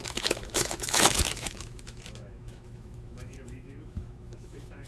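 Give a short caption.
Foil wrapper of a baseball card pack torn open and crinkled by hand.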